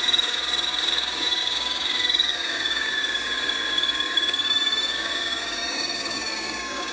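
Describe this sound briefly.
Мастерица electric meat grinder's motor running with its screw juicer attachment, pressing apples.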